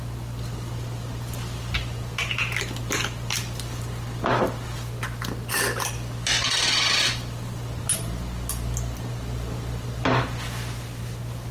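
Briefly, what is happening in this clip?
Scattered light clicks, taps and knocks of spice containers handled on a countertop.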